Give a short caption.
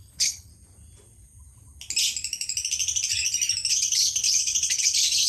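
Small pet parrots chattering in long, fast, high-pitched runs, broken by a few short pauses.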